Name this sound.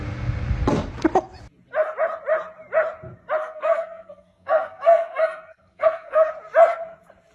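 dog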